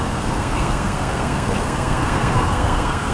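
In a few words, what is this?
model airplane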